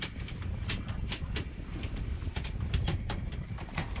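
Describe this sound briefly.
Boat noise.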